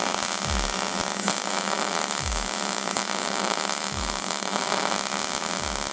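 MIG welder arc welding a steel bracket to a steel frame, with a steady crackling hiss that holds even throughout.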